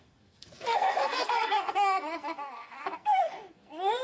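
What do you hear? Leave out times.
A baby laughing hard in runs of high giggles.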